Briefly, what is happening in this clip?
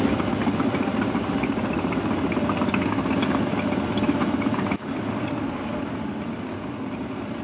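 Caterpillar D6K2 LGP dozer's diesel engine running.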